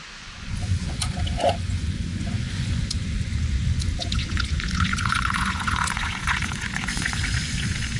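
Liquid pouring and splashing over a low rumble, with a few sharp clicks between about one and three seconds in.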